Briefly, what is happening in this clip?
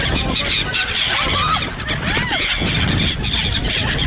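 A flock of black-headed gulls calling all around, many short squealing cries overlapping, over a low rumble of wind on the microphone.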